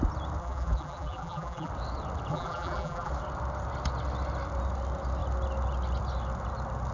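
Small birds chirping over and over, short high calls scattered throughout, over a steady low outdoor rumble.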